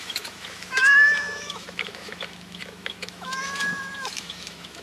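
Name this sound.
cat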